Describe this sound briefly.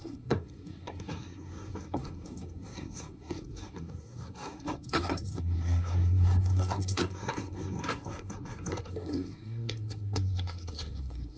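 Copper foil on the edge of a beveled glass piece being burnished with a hand burnishing tool: quiet rubbing and scraping, broken by a few sharp clicks of glass and tool on the wooden tabletop.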